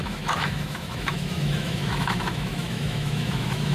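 Steady low hum with a few short, light clicks from a small cardboard box of firecrackers being handled and turned over in the hands.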